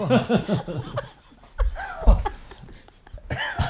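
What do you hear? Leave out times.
People laughing and chuckling, breaking up during a take.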